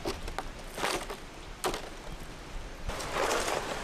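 Knife scraping and cutting at a whole fish to scale it, about six quick, irregular strokes, the last and longest about two and a half seconds in.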